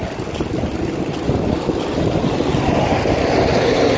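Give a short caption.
Wind buffeting the microphone of a recumbent trike rolling along a paved trail, a gusty rumble throughout.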